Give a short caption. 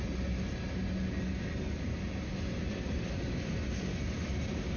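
Freight train's covered hopper cars rolling past, a loud steady rumble of steel wheels on the rails.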